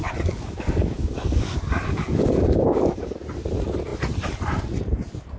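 Springer spaniel making a run of short vocal sounds, the loudest about two seconds in.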